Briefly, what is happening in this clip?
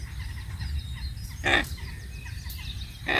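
Raven giving short calls, about ten at irregular intervals, over a steady low rumble.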